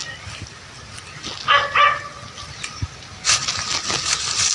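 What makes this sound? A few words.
rooster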